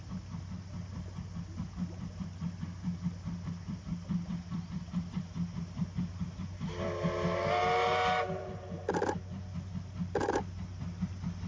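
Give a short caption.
Passing steam-hauled passenger train with a fast, steady running beat.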